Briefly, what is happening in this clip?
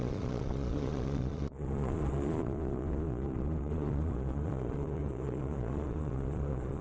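A 200 cc single-cylinder sport motorcycle's engine running under way, with a loud steady rush of riding noise over it; the engine pitch shifts a few times.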